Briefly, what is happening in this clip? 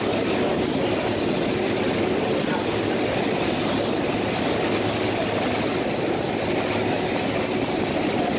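Steady drone of a passenger ferry underway.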